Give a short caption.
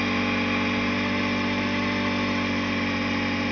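Single-cylinder ATV engines revving, their pitch rising and falling as the quads ride through mud.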